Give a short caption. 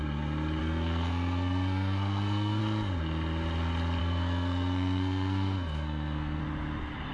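VW Tiguan 2.0 TDI diesel with a modified exhaust, accelerating moderately through the gears of its DSG gearbox in manual/tiptronic mode with shifts at about 3000 rpm.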